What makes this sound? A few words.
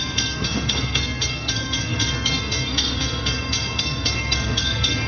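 crossing bell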